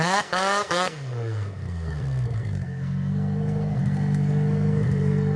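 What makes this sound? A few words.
buggy engine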